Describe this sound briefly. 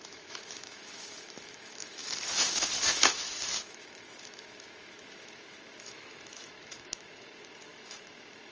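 Plastic wrap crinkling and crackling in small bits as a cat bites and chews at a plastic-wrapped head of lettuce.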